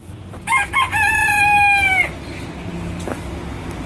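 A bantam (garnizé) rooster crowing once: two short notes, then a long held note that drops in pitch as it ends.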